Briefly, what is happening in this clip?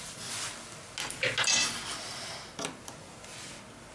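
Light clicks, taps and scrapes of a Samsung Galaxy S Duos S7580 smartphone's small plastic parts being handled and pried apart during disassembly.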